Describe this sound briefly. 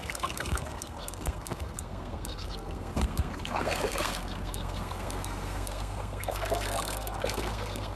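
River water lapping and trickling against shoreline rocks as a fish is released.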